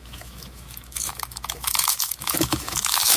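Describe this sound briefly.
Clear plastic film being picked, peeled and torn off a hard plastic toy, crinkling and crackling in irregular spurts.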